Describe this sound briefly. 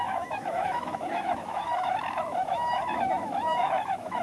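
A large flock of swans calling together: a dense, continuous chorus of many overlapping short, honking calls.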